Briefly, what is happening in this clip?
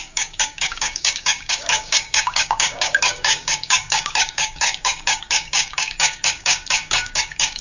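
Spoon beating raw eggs in an aluminium pot.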